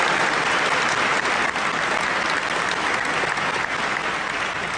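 Large audience applauding, the applause slowly dying down toward the end.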